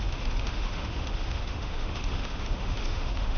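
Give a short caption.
Heavy rain pattering on the windshield and body of a 2010 Toyota Camry, over the steady rumble of its tyres on a wet highway, heard from inside the car.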